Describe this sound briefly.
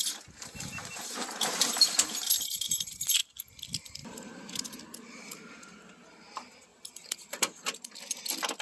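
Fishing gear being handled and loaded in a pickup truck's wooden bed: irregular rattling, clinking and knocks from rods, reels and a bag being moved.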